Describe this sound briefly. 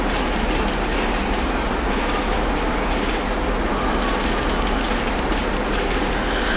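Steady hiss of background noise with a low electrical hum, the room tone picked up by a voice-over microphone.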